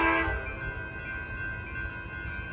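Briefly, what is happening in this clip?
Horn of an approaching Altamont Corridor Express commuter train sounding for the grade crossing.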